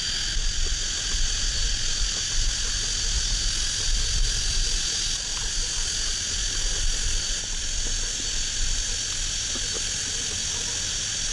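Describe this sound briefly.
Steady, high-pitched chorus of forest insects, unchanging throughout, with a low, uneven rumble of wind on the microphone and a few soft handling bumps.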